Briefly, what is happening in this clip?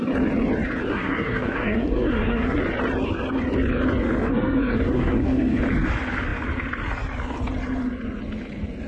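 Wind rushing over a handlebar-level action camera's microphone, with the tyres of a Specialized Turbo Levo FSR e-mountain bike rolling on the paved path, as the bike rides at speed.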